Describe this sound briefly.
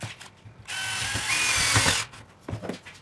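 Clicks and knocks of a square steel tube socket and a wooden stick being handled and fitted onto a drill chuck.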